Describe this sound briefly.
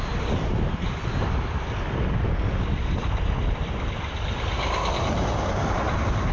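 Wind buffeting the microphone of a camera on a moving bicycle: a steady, gusting low rumble, with city traffic going by underneath.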